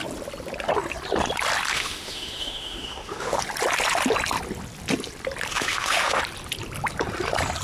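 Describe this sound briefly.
Rubber wellington boots tramping through wet mud and shallow muddy puddles.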